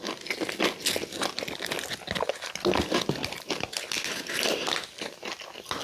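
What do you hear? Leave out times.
Close-up chewing and crunching of a crisp-crusted Pizza Hut Melt slice: a steady run of wet chews and small crunches.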